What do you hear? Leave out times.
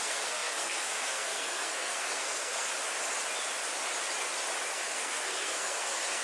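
Heavy rain falling on trees and leafy undergrowth: a steady, even hiss with no thunder.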